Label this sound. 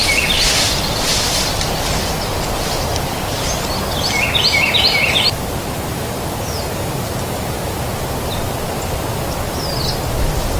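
leaf rustle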